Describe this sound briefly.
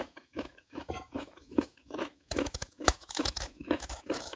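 A person biting and chewing crisp peeled Korean melon (chamoe): a rapid, continuous run of crunches.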